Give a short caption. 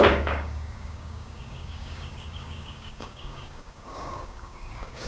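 Billiard shots.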